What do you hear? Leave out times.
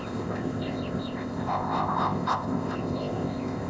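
Caged birds calling: chickens clucking among quick chirps of small cage birds.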